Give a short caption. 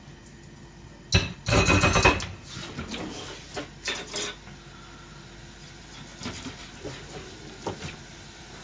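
Kitchen clatter.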